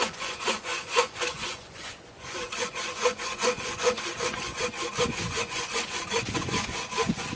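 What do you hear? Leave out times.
Adventure Sworn bucksaw with a walnut frame cutting through wood by hand.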